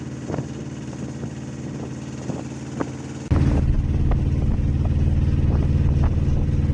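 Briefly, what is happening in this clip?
Engine and road noise of a moving vehicle heard from inside it, steady and low.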